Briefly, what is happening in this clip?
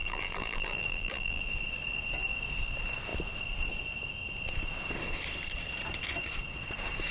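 Night insects droning on one steady high note, with scattered clicks, taps and rustles of camp gear being handled close by.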